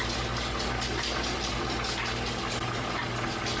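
A pot bubbling steadily on the stove, with faint ticks over a low steady hum.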